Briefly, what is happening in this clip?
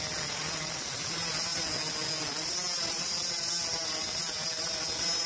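A small electric grinder's disc grinds the steel worm-gear shaft of a car power-window motor.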